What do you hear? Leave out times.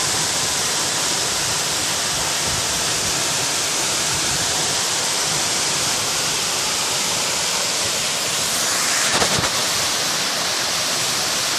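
Small waterfall pouring down a rock face into a pool: a steady rush of falling, splashing water.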